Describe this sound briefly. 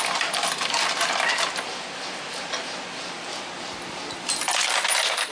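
Small steel engine bolts and parts clinking together as they are handled: a run of light metallic clicks.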